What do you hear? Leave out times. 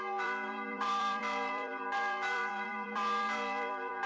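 Three church bells swinging and ringing together, their clappers striking in a dense, overlapping peal over a steady wash of ringing tones.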